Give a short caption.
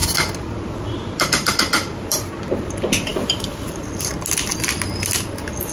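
A whole nutmeg scraped against a handheld metal grater over a ceramic bowl.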